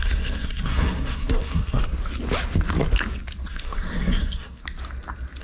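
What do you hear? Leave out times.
Micro pig eating pieces of corn on the cob, chewing and nosing at the food with irregular wet smacks and clicks.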